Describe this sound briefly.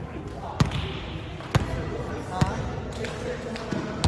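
Indoor volleyball play in a gymnasium: repeated sharp slaps of the ball being struck and hitting the hard floor, echoing in the hall.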